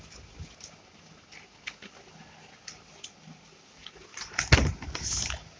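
Drawing-book pages being handled and turned: soft scattered rustles and ticks, then a louder thump about four seconds in followed by a brief rustle.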